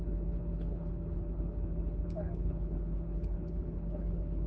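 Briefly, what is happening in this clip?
Steady low road and engine rumble of a car being driven, heard from inside the cabin.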